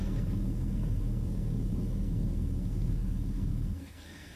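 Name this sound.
breathing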